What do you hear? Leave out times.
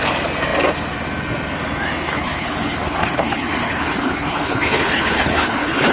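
Jeep Wrangler JK crawling slowly over boulders, its engine running low and steady while the tyres crunch and scrape on rock, with scattered knocks and faint squeaks from the chassis and suspension.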